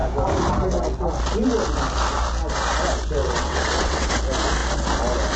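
Crinkled packing paper rustling and a cardboard box being handled as it is unpacked, quiet and irregular.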